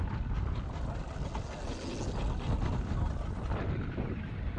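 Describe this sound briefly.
Steady wind buffeting the microphone on a small boat out on open water, with water splashing around the hull.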